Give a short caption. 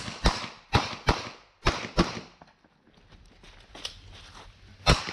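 Semi-automatic pistol shots in a practical-shooting stage.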